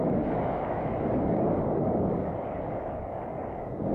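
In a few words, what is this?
wind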